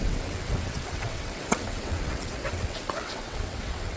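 Strong wind buffeting the microphone as a steady low rumble, with a few sharp taps of a tennis ball on the hard court and on racket strings during a serve and the start of the rally. The loudest tap comes a little under two seconds in.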